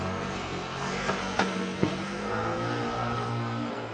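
A motor vehicle engine running and revving, its pitch rising slightly in the second half, with two sharp clicks about a second and a half and two seconds in.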